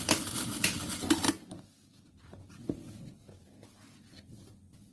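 A sewing machine running fast, stitching a seam in curtain fabric, then stopping about one and a half seconds in. Soft rustling of the fabric panel follows, with one light knock.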